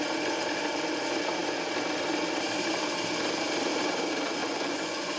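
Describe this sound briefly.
Drill press running.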